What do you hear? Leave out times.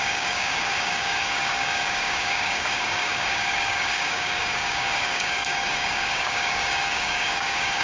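Steady background hiss with faint whining tones, broken by a few light clicks and knocks.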